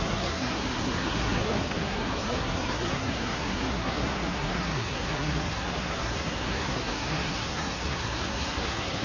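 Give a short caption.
Steady hiss of light rain falling, an even wash of noise with no distinct events.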